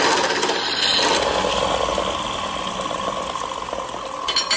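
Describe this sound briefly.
Wood lathe running while a fistful of wood shavings is pressed against the spinning wooden spindle, a steady rubbing hiss over the motor's hum, burnishing the turned wood.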